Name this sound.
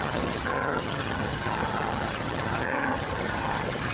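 wildebeest herd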